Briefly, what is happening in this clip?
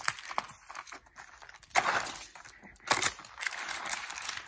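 Crinkling and tearing of a cardboard dog-treat advent calendar as its doors are torn open, in three bouts with quiet gaps between them.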